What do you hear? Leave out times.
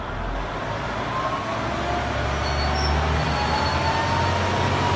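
Two-car KiHa 40 series diesel railcar set pulling away from a station, one car with a replacement Cummins engine and the other with its original Niigata engine.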